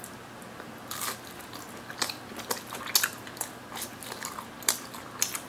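A person biting into and chewing crispy naan bread topped with melted mozzarella and tomato sauce, close to the microphone. Irregular sharp crunches and crackles begin about a second in.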